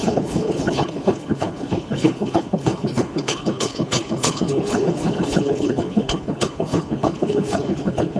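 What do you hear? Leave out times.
Industrial forging power hammer striking a red-hot steel billet over and over, a quick, unbroken run of heavy blows over the steady running noise of the machine.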